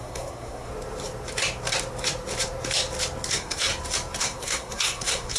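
Tarot deck shuffled by hand, the cards slapping together about four times a second, starting about a second in.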